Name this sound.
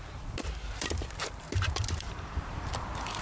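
axe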